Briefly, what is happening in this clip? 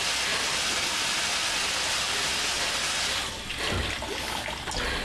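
Kitchen faucet running into the sink.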